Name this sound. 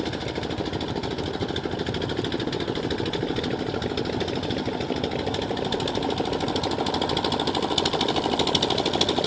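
boat engine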